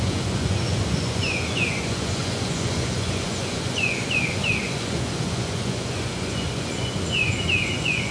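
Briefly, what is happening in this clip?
Outdoor field ambience.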